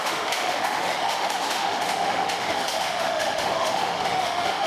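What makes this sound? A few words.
roller coaster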